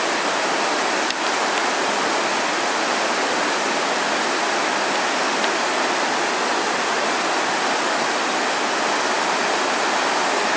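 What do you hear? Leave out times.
Steady, continuous rush of the 9/11 Memorial's waterfall, water pouring down the walls into the reflecting pool.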